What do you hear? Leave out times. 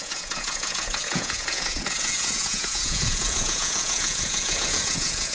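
Hand-cranked Cyclone bag seed spreader broadcasting wheat seed: a steady gear rattle and whir from the spinning spreader as it is cranked while walking.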